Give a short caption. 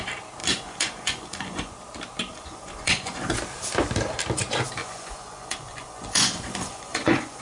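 K'nex plastic rods and connectors snapping and clicking together, with light knocks of the pieces on a wooden table, in irregular single clicks.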